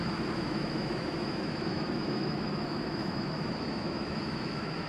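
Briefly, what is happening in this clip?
The four turbofan engines of a Boeing 747-400F freighter make a steady jet rumble that slowly grows fainter as the aircraft moves away down the runway. A thin, steady high whine sits above it.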